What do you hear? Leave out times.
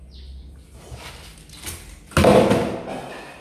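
Cats meowing.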